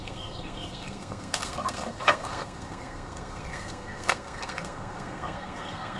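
Footsteps through dry undergrowth, with twigs and debris snapping underfoot in a few sharp cracks, loudest in the middle. A songbird sings quick runs of high chirps near the start and again near the end.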